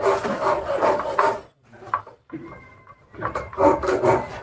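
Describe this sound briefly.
Wooden harmonium parts rubbing and scraping by hand, wood on wood, in rough passes.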